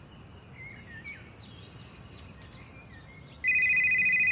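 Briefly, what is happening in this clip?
A phone ringing.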